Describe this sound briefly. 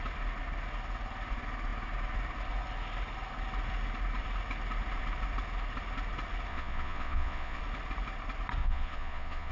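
Dual-sport motorcycle engine running steadily while riding a dirt road, over a low rumble. A few sharp knocks cut through.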